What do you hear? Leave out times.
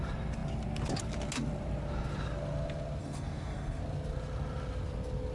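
Steady low drone of an idling diesel semi-truck engine.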